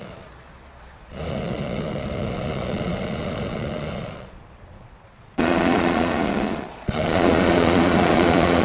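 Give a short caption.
Hot-air balloon propane burner firing in four blasts separated by short pauses.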